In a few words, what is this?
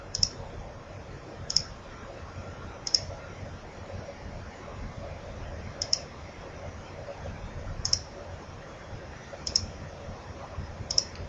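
computer mouse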